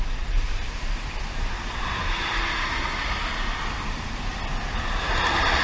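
Flowing creek water rushing, an even hiss that swells a little louder in the second half.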